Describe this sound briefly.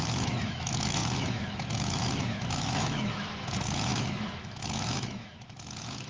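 Supercharged pulling-truck engine at full throttle dragging a pulling sled.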